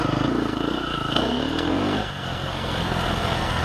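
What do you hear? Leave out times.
KTM 250 EXC-F enduro bike's 250 cc four-stroke single with an Akrapovič exhaust, revving hard and easing off again and again, its pitch rising and falling with each burst of throttle. Knocks and clatter from the bike over rough ground.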